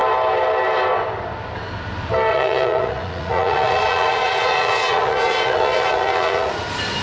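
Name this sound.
freight train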